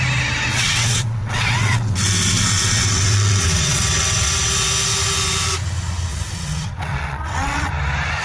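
Small electric motors and gearboxes of radio-controlled model construction machines running under a steady low hum. A higher-pitched whine sets in about one and a half seconds in and stops about two-thirds of the way through.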